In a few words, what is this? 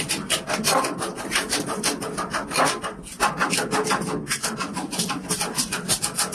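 frying oil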